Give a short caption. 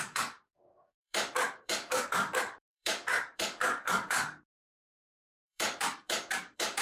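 Small magnetic balls clicking as they snap together and are pressed into place.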